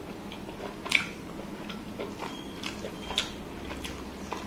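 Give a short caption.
A person quietly chewing mutton curry with rice, with scattered small wet clicks and smacks.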